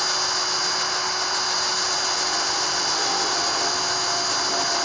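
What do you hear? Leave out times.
DCK KDJZ03-13 cordless brushless drill running steadily in its low speed setting, a 7 mm metal twist bit slowly cutting into steel plate about 1 cm thick.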